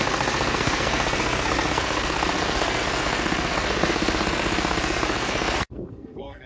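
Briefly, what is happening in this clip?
Full-automatic rifle fire in several long, rapid bursts.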